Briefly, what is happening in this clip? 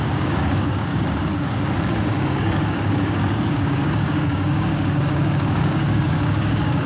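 Monster truck supercharged V8 engines idling and running steadily, loud and low, as the trucks roll slowly past.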